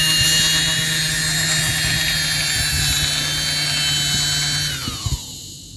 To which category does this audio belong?
Sound effects > Objects / House appliances